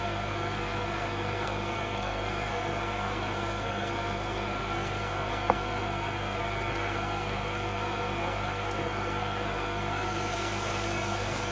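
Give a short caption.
Solder fume extractor fan running with a steady hum.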